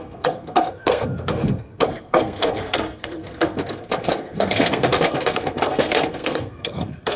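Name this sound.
spoon stirring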